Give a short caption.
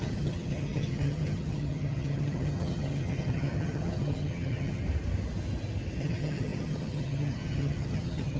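Double-stack intermodal container well cars rolling past on the rail.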